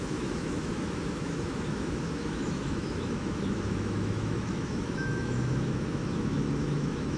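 Outdoor storm ambience: a steady rush of wind in the trees with crickets trilling faintly, and a short high note a little past the middle.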